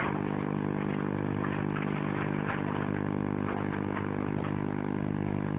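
A steady low hum made of several even tones, unchanging throughout, with faint scattered clicks over it.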